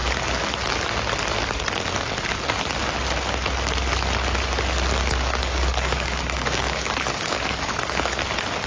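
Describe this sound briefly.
Steady rain falling on a tent, heard from inside: a continuous patter with many single drops tapping out sharply above it. A low rumble comes and goes underneath.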